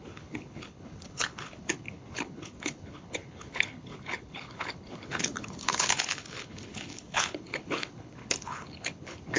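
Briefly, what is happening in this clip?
Close-miked eating of a flaky mini croissant: a steady run of crisp pastry crackles and chewing, with several louder crunchy bites scattered through.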